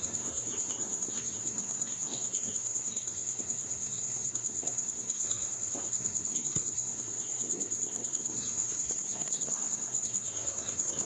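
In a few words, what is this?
cricket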